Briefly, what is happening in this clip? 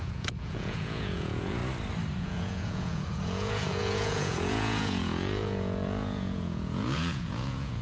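ATV engine revving hard and unevenly under load in deep mud, its pitch swinging up and down several times.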